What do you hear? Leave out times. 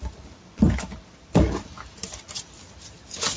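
Tarot deck handled on a table.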